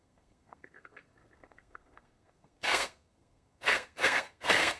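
Compressed air blown in short blasts into a restored brake caliper to test that its pistons move: five short hissing bursts starting about two seconds in, after a few faint clicks of the parts being handled.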